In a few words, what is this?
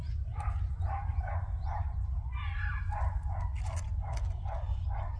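animal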